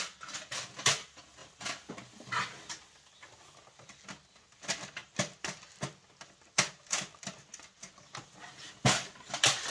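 Plastic parts of a Canon Pixma TS5140 inkjet printer being handled: irregular clicks and knocks as its paper cassette and front trays are moved and snapped into place, with the loudest knock near the end.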